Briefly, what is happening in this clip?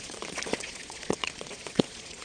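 Steady rain: a continuous high hiss of falling rain with many close, sharp drops ticking irregularly on a surface.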